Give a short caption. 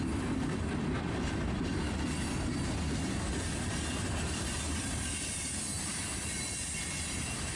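Freight cars of a manifest train rolling past at close range: a steady rumble of steel wheels on the rails.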